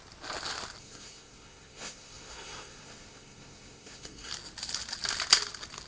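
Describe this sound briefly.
Foil wrapper of a 2012 Bowman Jumbo baseball-card pack crinkling and tearing as it is ripped open by hand.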